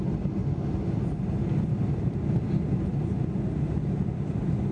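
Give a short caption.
Boeing 747-400 cabin noise during the climb after takeoff: the steady, deep roar of its four turbofan engines and the airflow, heard from inside the cabin over the wing with the flaps still extended.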